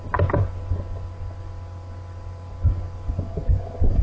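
Computer mouse button clicked twice in quick succession about half a second in, with a few softer knocks near the end, over a steady electrical hum.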